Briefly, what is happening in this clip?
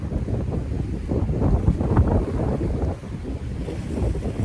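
Strong wind buffeting the microphone in a steady low rumble over the sound of surf on a rough sea, with a few short clicks.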